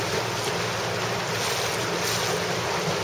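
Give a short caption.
Wind buffeting the microphone and water rushing past a moving boat's hull, with a low hum underneath.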